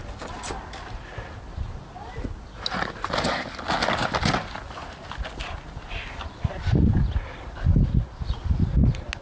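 Handling noise from a hand-held camera as its holder moves about on a lawn. Scattered rustles and clicks come first, then a sharp knock about halfway through, then three dull thumps about a second apart near the end.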